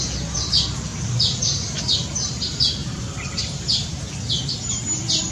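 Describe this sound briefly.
Many aviary birds calling at once.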